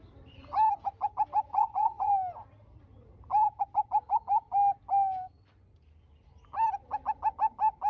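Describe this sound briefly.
Zebra dove (perkutut, Bangkok type) singing.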